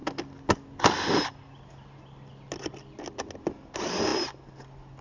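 Makita cordless driver spinning a screw in a metal gutter guard: two short runs of about half a second each, one about a second in and one near four seconds, with small clicks between them.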